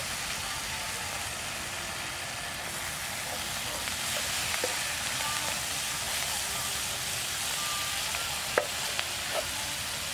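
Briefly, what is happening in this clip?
Food sizzling in oil in a nonstick frying pan as it is stir-fried, with a steady hiss and scattered clicks and scrapes of the spatula against the pan.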